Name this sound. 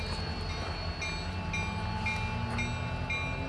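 diesel locomotive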